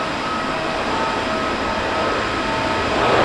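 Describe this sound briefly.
Airbus A350-900 jet engines with a steady, high, multi-tone whine over a rushing noise as the airliner comes in to land and rolls out on the runway.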